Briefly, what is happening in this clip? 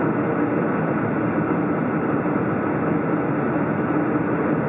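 Steady cabin noise inside a Boeing 737 on descent: the hum of its CFM56 turbofan engines mixed with rushing airflow past the fuselage, with a few faint steady tones over it and no change in level.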